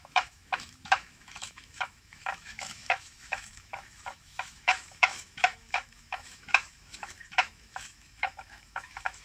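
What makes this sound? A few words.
water buffalo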